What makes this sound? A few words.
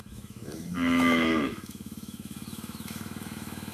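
cattle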